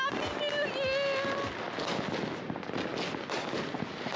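Many fireworks and firecrackers going off at once in a dense, continuous crackling and popping.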